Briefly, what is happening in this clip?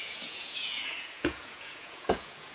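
Footsteps of a hiker climbing over rocks and dry leaves: irregular knocks of boots on stone, with rustling of leaves and gear.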